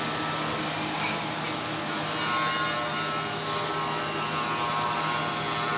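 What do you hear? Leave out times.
Waylong CNC tenoning machine running, its motor-driven cutters shaping tenons on the ends of wooden parts: continuous rasping cutting noise with a whine that shifts in pitch.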